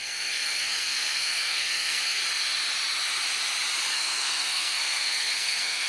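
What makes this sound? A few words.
nitrogen purge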